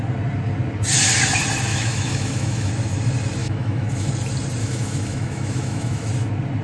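A small motor hums steadily, with a loud rushing hiss coming in about a second in and easing a few seconds later.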